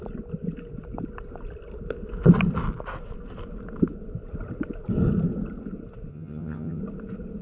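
Underwater sound picked up by a camera held just below the sea surface: a muffled rush of water with a faint steady hum running through it, and louder swishes of water about two and a half and five seconds in.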